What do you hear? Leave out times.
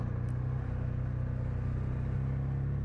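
Side-by-side UTV engine driving off along a trail.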